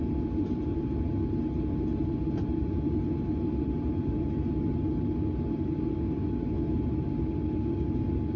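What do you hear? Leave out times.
Boeing 737-900's CFM56 jet engines running at taxi power, heard inside the cabin as a steady, even rumble with a thin steady whine above it.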